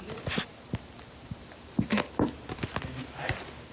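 Handling noise in a quiet room: a few scattered soft clicks and knocks, the sharpest about two and a half seconds in.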